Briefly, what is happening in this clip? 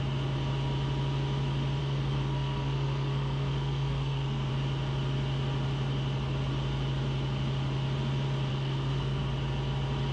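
Aquila A211 GX light aircraft's Rotax 912 engine and propeller running at a steady power setting, a loud, unchanging drone with a deep hum and a thin steady whine above it.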